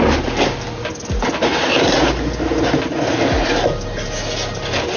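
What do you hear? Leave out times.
Cardboard mailer box being handled and opened on a wooden table: a few short knocks and scrapes.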